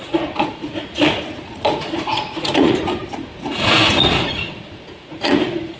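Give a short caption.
Canaries pecking at broccoli and moving about a wire cage: irregular soft clicks, scratches and rustles.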